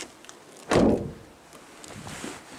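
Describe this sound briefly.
Toyota Wish car door being worked by its outer handle.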